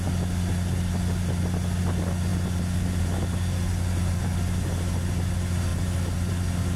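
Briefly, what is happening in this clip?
KTTA Cummins diesel in a Peterbilt 359 truck running steadily on the road, heard from inside the cab as a loud, even low drone with no change in pitch.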